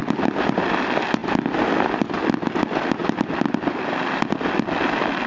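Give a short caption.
Fireworks display.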